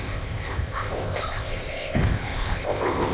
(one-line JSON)
{"date": "2011-09-10 16:38:00", "description": "entree bowlingcentrum\nentree bowling centre", "latitude": "52.16", "longitude": "4.45", "altitude": "1", "timezone": "Europe/Amsterdam"}